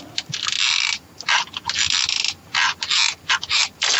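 Hot glue gun in use, its trigger squeezed in a run of about six short strokes as the feed mechanism pushes the glue stick through.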